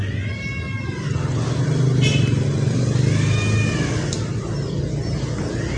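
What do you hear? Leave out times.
A cat meowing.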